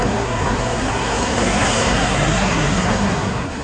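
Engine hum and road noise from a slow-moving vehicle, heard from inside its cabin.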